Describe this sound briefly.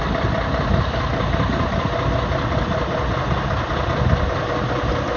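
Bell B40D articulated dump truck's Mercedes OM501LA V6 diesel running at a steady idle.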